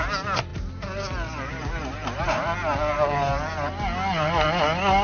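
Rotary tool with a grey buffing wheel running at high speed against a grey resin SLA print, a high whine wavering up and down in pitch. About half a second in it briefly drops out and picks back up, the small sputters and stops the tool makes as a safety feature.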